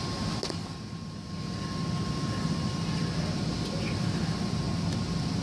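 A steady low hum, with one sharp metallic click a little under half a second in: the knife blade striking the steel bowl while slicing honeycomb.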